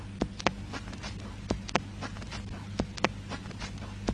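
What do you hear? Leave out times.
Surface noise of a 45 rpm vinyl record playing through its silent groove.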